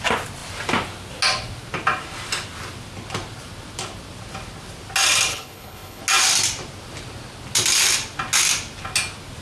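Hand socket ratchet clicking in about a dozen short, irregular runs of back-strokes, the loudest a little past halfway, as the motorcycle's exhaust header nuts are tightened.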